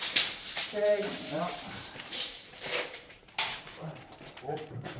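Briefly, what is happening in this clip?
About five short scrapes and knocks.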